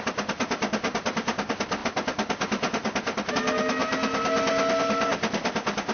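Greyhound steam traction engine working hard under load on a prony brake, its stack exhaust beating in rapid, even chuffs. A steam whistle sounds over the beats for about two seconds, starting about three seconds in.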